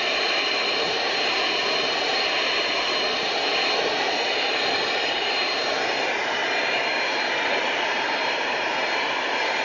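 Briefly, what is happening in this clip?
Small handheld vacuum cleaner switched on.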